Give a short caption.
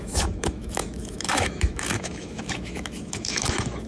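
A stack of paper baseball cards being handled and thumbed through in the hands, cards sliding and flicking against one another in an irregular run of short clicks and scrapes.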